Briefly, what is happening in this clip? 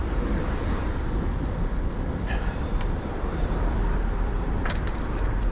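Steady road traffic noise heard from a moving bicycle: cars running along a busy street under a low, even rumble.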